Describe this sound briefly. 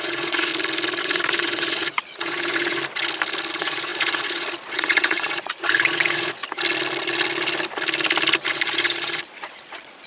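Pull saw cutting by hand across a laminated softwood boat frame at the chine notch.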